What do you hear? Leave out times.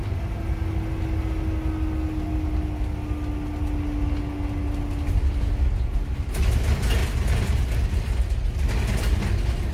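Inside a VDL Citea XLE-145 city bus on the move: its Iveco Cursor 9 diesel and ZF Ecolife automatic gearbox drone, with one steady tone that slowly sinks, rises and levels off with speed.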